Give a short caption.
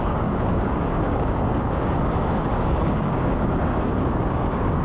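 Steady road and wind noise of a car driving at speed on a highway.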